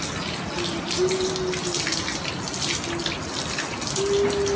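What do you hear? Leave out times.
Water spraying from a garden hose onto a wet dog's coat and the tiled floor.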